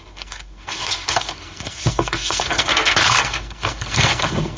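Crinkling and rustling of a plastic acetate window sheet being handled, with many small crackles. It starts about half a second in, is loudest near the middle and dies down toward the end.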